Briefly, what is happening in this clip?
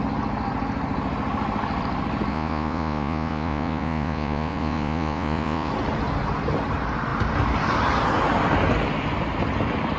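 Truck engine idling steadily.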